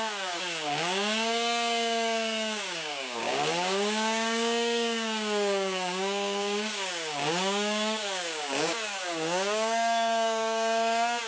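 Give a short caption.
Stihl MS 170 two-stroke chainsaw cutting wood, its engine revving up and bogging down again and again as it makes short cuts.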